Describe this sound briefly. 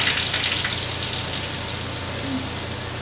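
Dry chemicals fizzing as they hit a beaker of water.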